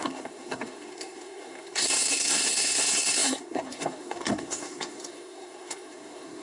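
Starter motor cranking the Polonez's Rover 16-valve four-cylinder engine for about a second and a half, with the ignition coil and fuel pump disconnected and the throttle held open, so it turns over without firing: a compression-gauge test. A single knock follows about four and a half seconds in.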